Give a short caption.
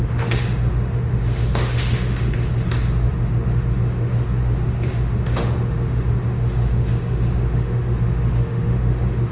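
Scattered metallic clinks and clicks of hand work on a tractor engine over a steady low hum.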